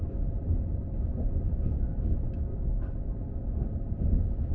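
Toyama Chiho Railway electric train running at low speed: a steady low rumble with a faint steady hum above it.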